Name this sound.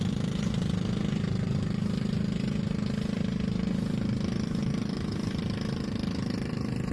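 engine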